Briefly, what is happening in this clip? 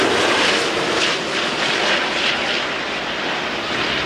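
Thai Airways Airbus A380's four Rolls-Royce Trent 900 turbofans on final approach as the airliner passes close and flares for landing.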